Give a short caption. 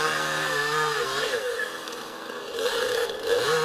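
Demon CS 58T 55 cc two-stroke chainsaw, a new saw still on its break-in, running at high revs and cutting into a fresh alder trunk with a full-chisel chain. Its engine pitch drops and recovers several times as the chain works through the wood.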